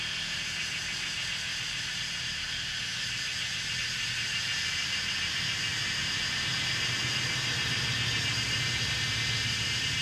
Cicadas cry, Bird sounds, Traffic Sound
Zoom H2n MS+XY
16 May 2016, ~17:00